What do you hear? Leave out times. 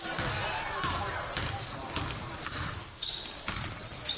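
Basketball game in a hardwood-floored gym: a ball bouncing on the floor over and over, with scattered voices of players and spectators calling out.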